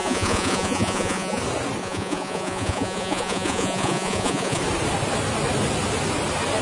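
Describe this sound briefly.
Fast-flowing, turbulent canal water rushing as a steady noise.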